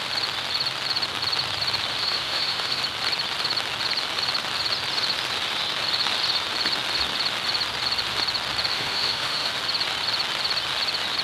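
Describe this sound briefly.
Steady outdoor field ambience: an even hiss with a high, evenly pulsing trill running throughout.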